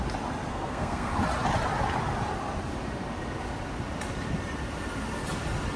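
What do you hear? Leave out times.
Steady low rumble of city street traffic, with a few faint clicks.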